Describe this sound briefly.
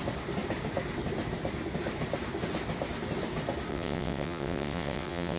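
Freight train's loaded coal wagons running past at maximum permitted speed: a steady rumble with a rapid, unbroken clatter of wheels on the rails.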